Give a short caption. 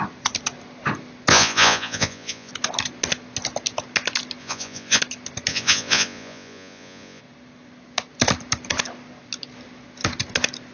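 Typing on a computer keyboard: runs of quick key clicks as a terminal command is entered.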